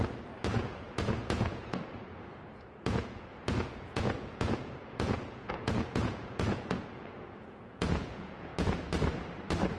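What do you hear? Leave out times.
Daytime fireworks display.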